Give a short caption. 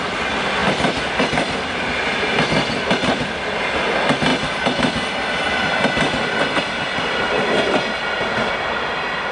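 Express passenger train hauled by a Czechoslovak-built ChS2K DC electric locomotive passing at speed. A steady rumble of coaches rolling by, with the rhythmic clickety-clack of wheels over rail joints and thin high ringing from the wheels and rails.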